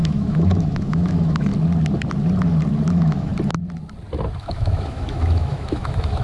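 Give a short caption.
Native Titan Propel pedal drive whirring as the pedals turn.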